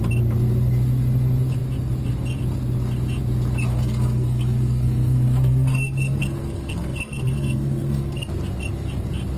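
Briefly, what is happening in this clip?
Race car engine running hard and continuously, its pitch dipping and climbing again several times as the throttle and gears change, with light ticking rattles over it.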